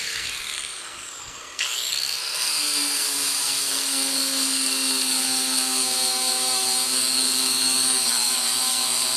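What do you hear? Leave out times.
Electric angle grinder with a sanding disc taking primer off sheet-metal car body panel, a steady high whine.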